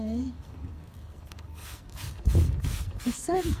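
Hand trigger spray bottle squirting onto plant leaves, a quick run of short hissing sprays about three or four a second starting about two seconds in, with a low rumble underneath.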